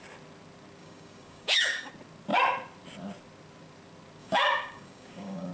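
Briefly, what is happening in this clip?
Small dog barking in play: three short, sharp, high-pitched barks.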